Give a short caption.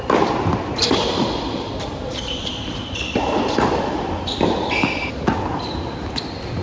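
Tennis rallies on a hard court: sharp racket strikes on the ball and ball bounces, spaced irregularly, with short high squeaks in between.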